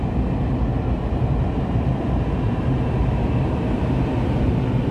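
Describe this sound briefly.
An EMU3000-series Tze-Chiang electric express glides along the platform as it arrives, with high squealing tones over the running rumble.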